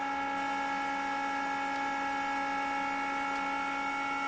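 Cooling fan of an NJT Ku-band satellite amplifier (BUC) running steadily at full airflow: a constant whir with several steady whining tones.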